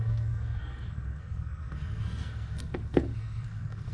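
A steady low hum, with a few light clicks and one sharper click just after three seconds in, as a clear plastic game cartridge case is picked up and handled.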